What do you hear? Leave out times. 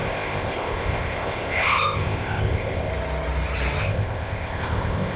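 A motor engine running steadily, its pitch drifting slowly up and down.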